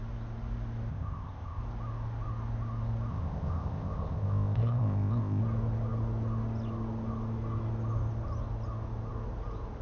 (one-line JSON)
{"title": "Mariánské Radčice, Tschechische Republik - Abandoned Fountain", "date": "2015-09-12 15:00:00", "description": "Abandoned fountain of the now devastated(due to brown coal excavation) village Libkovice. Trucks passing by transporting overburdon from the opencast mine.", "latitude": "50.58", "longitude": "13.68", "altitude": "252", "timezone": "Europe/Prague"}